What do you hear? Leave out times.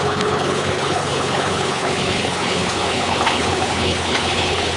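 Porsche 911 Turbo's flat-six engine idling steadily.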